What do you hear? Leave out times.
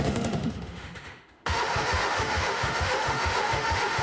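Air-cooled 22.5 hp Kohler Command V-twin engine on a test stand being started for the first time.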